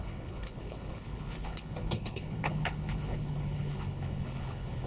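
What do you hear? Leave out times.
Street traffic: a steady low engine rumble.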